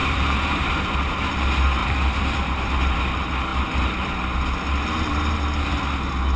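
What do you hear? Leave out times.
Kreidler moped's small two-stroke engine running under way.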